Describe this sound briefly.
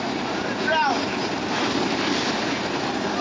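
Racetrack background.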